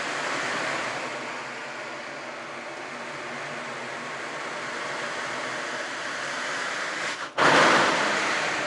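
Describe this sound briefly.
An 18-inch goat-skin ocean drum tilted slowly round and round, its BBs rolling across the skin in a steady surf-like hiss that swells and fades like waves.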